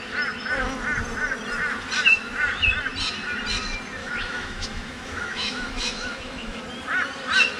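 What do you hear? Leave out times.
Honey bees buzzing around a hive's entrance, a steady hum, with birds calling repeatedly over it in quick runs of pulsed notes and short chirps.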